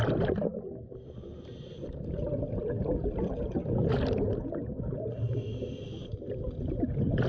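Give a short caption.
Scuba diver's breathing heard underwater.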